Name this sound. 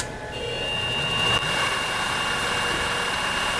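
milling machine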